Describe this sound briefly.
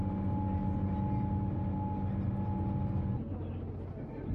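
Trawler deck machinery running: a low steady engine hum under a steady mechanical whine from the deck winch gear.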